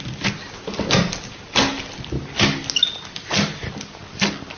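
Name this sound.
slime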